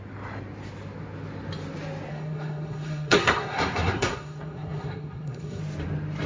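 Ceramic baking dish knocking and rattling against the metal oven rack as it is slid into the oven, in a cluster of clatters about three and a half seconds in and again near the end. A steady low hum runs underneath.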